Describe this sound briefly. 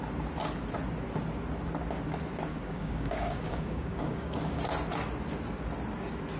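Irregular clicks, taps and light rattles from neckband earphones and their plastic packaging tray being handled.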